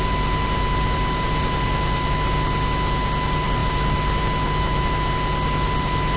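Steady electrical hum and hiss in the recording, with a faint thin high whine held on one pitch and no other sound.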